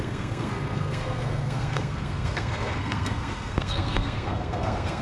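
Steady street traffic noise with a low engine drone, heard through an open shopfront, with a few light clicks.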